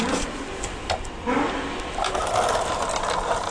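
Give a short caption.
A Scotch Advanced Tape Glider (ATG tape gun) run along cardstock, laying a strip of double-sided adhesive: an uneven mechanical whirring with several sharp clicks.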